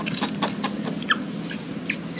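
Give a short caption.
A scatter of short, high-pitched animal squeaks and chirps.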